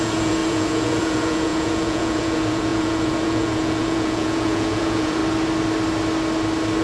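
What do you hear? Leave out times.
Diatone 250 racing quadcopter's brushless motors and propellers whining as it flies around, over a steady hum.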